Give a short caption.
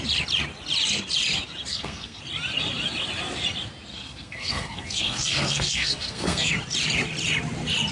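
Birds chirping and twittering, with a few faint knocks in between.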